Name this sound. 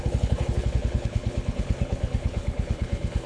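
motorcycle engine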